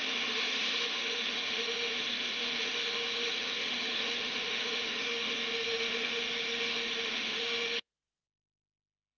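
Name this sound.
blender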